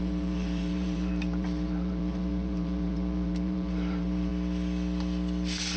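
Steady electrical mains hum, with a few faint ticks and a brief rustle of a plastic sheet being handled near the end.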